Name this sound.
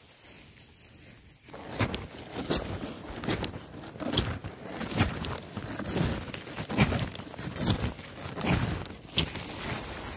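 footsteps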